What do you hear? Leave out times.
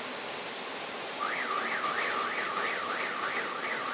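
Heavy rain with a steady hiss.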